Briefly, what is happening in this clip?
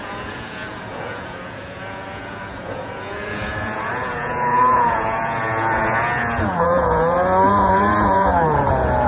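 Two-stroke snowmobile engine revving up and down while riding.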